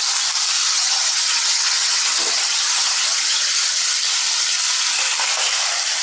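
Marinated pork leg steaks sizzling steadily in hot oil in a small frying pan, with a few soft knocks as more slices are laid in with a fork.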